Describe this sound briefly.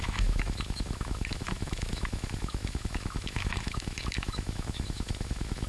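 Small stone garden fountain bubbling water up over its rock basin, heard close up as a steady low gurgling rumble. Lesser goldfinches splash in the shallow water, making short scattered splashes and flutters throughout.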